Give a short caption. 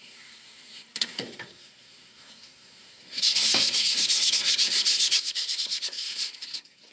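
Hand sanding of bare aluminum on a jon boat's hull and rail.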